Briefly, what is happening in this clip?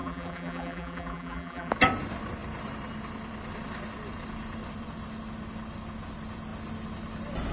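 Heavy diesel tipper truck's engine running steadily with the dump body raised.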